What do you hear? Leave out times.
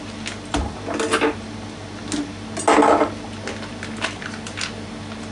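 Wrapped food packaging being handled and cut open with a chef's knife on a wooden cutting board: rustling and a few sharp knocks.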